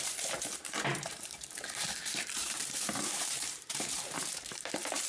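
Plastic packaging crinkling and rustling, with scattered small clicks and knocks, as hands unwrap and turn over a cardboard retail box.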